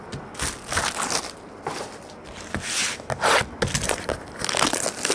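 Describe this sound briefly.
Clear plastic shrink-wrap being pulled off a trading-card pack box and crumpled by hand, in irregular bursts of crinkling.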